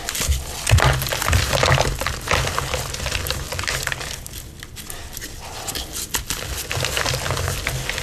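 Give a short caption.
Moulded blocks of reformed gym chalk crushed and crumbled in the hands: irregular dry crunching and crackling as the blocks break into powder.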